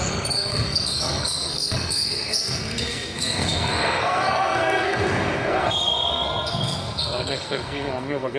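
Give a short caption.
A basketball being dribbled on a hardwood gym court during play, with voices over it and the hall's echo.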